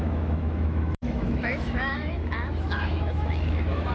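A steady low hum with people's voices over it, broken by a split-second cut to silence about a second in.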